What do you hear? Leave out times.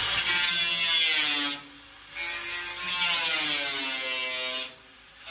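Small right-angle grinder with an abrasive disc grinding the sheet-steel edge of a pickup bed panel, run in three long bursts with short pauses between them. Its whine sags and rises in pitch as the disc is pressed into the metal and eased off.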